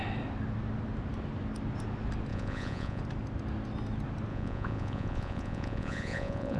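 Spinning reel's drag buzzing steadily as a hard-pulling jack crevalle strips line, under a constant rush of wind and lapping water.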